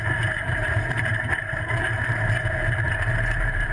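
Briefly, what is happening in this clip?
Off-road buggy running at a steady speed on a dirt track: a constant low engine drone mixed with rushing wind and rolling-tyre noise, with no marked revving.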